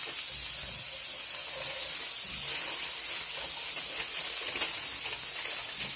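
Sliced onions sizzling steadily in hot olive oil in a metal tajine base while being stirred with a wooden spatula.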